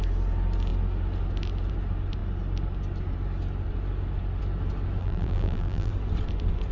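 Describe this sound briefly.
Car driving along a road, heard from inside the cabin: a steady low rumble of engine and tyres, with a few faint light ticks.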